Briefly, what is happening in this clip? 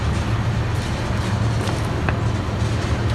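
Freight train of tank cars rolling past below, a steady low rumble of steel wheels on rail.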